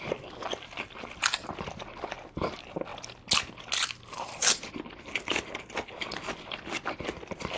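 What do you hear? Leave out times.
Close-miked chewing and biting of Korean blood sausage (sundae): repeated wet, sticky mouth clicks and bites.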